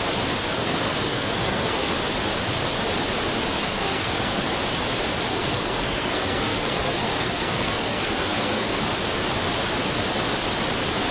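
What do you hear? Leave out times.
Steady rush of a mountain river running over rocks and small rapids.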